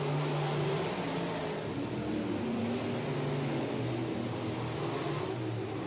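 Several dirt-track race cars' engines running at speed around the oval, a steady drone whose pitch rises and falls as the cars go round.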